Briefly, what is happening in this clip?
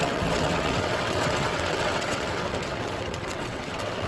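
Three-rail model train running on metal track.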